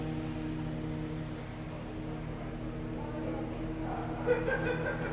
Bolton Hill, Baltimore, MD, USA - cool
its cool in here
19 September, 10:30